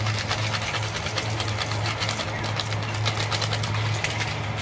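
Cumin seeds crackling with quick, irregular ticks as they dry-roast without oil in a hot aluminium kadhai, over a steady low hum.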